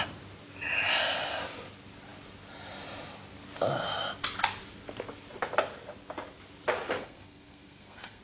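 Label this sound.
breathing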